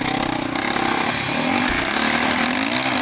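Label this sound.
motorcycle engine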